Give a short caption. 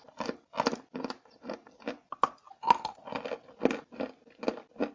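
Lumps of white chalk being bitten and chewed close to the microphone, a fast run of sharp, dry crunches.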